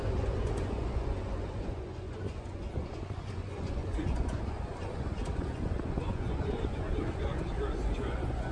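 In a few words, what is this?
tram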